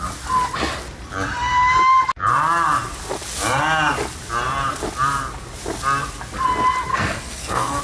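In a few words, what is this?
rhinoceros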